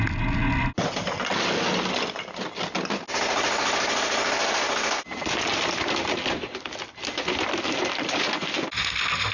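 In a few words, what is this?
gunfire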